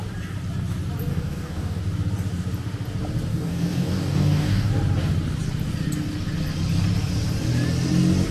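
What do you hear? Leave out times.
Street traffic: motor vehicles running.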